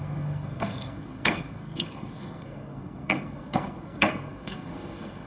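Steel spatula knocking against the sides of a stainless steel kadai while stirring thin dal, about seven sharp clinks at uneven intervals.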